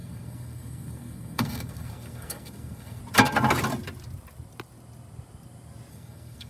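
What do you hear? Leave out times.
Irregular rustling and scraping as dirt, leaves and debris are pulled by hand out of an old truck's engine bay.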